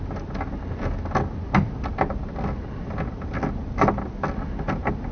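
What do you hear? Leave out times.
Small hand ratchet clicking in short runs as it backs out the little bolts holding a dashboard instrument cluster, with a few sharper metal clinks among them.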